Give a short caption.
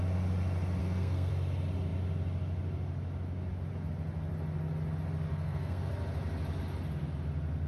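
Diesel engines of a DR3100 diesel multiple unit running under load as the train pulls away from the platform, a loud, steady low drone whose pitch shifts up and down a few times.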